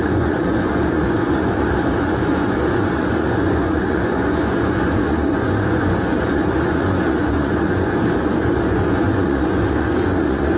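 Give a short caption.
Large propane torch burning with a steady, unbroken rush of flame, heating a cast-iron pan of zinc to melt it.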